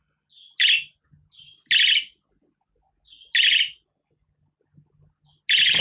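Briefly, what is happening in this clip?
Budgerigar chattering.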